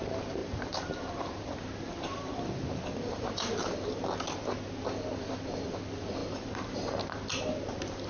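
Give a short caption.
Close-up mouth sounds of eating curry and rice by hand: frequent wet smacking clicks and chewing.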